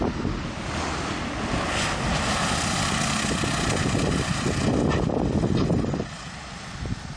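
A light propeller aircraft's engine swells in over gusty wind on the microphone, loudest around four and a half seconds in, then drops away sharply about five and a half seconds in.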